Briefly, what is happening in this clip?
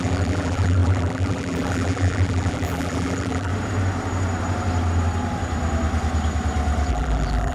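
EMD GP38-2 diesel locomotive hauling a freight train slowly toward the listener, its engine running with a steady low drone.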